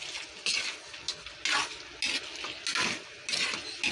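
A spatula scraping and stirring chicken pieces in a pan, in about eight quick strokes roughly every half second, over a low sizzle of frying.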